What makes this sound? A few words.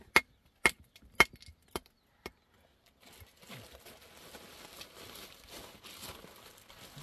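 hammer on stone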